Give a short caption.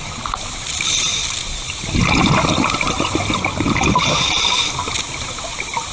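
Scuba diver breathing through a regulator underwater.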